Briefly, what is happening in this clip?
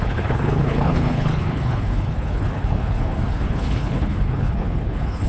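City street traffic running steadily.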